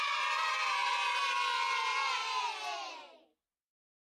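A group of children cheering together in one long shout, the pitch sagging slowly, cutting off suddenly after about three and a half seconds.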